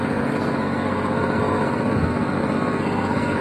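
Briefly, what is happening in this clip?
A small engine idling steadily, an even running hum with no change in speed.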